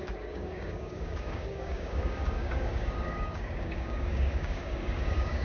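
Low outdoor rumble of distant vehicles and construction machinery, with faint short high beeps recurring about once a second from a couple of seconds in.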